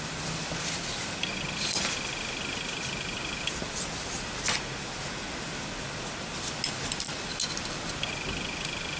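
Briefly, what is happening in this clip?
Scattered light clicks and taps of metal tweezers against an opened iPod Nano's aluminium frame and internal parts as tape and pieces are picked out, a few of them sharper than the rest. A faint high whine comes and goes in stretches.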